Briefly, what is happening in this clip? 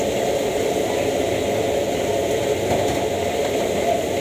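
Gas wok burner running at full flame under a wok, a steady rushing noise.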